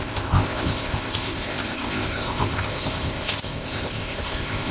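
Steady low background rumble and hum, like traffic or an idling engine, with a few light sharp clicks of eating utensils against a dish.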